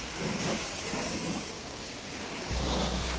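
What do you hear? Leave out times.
High-pressure water jet from a pressure-washer wand spraying onto a car's body panels and wheel, a steady hiss.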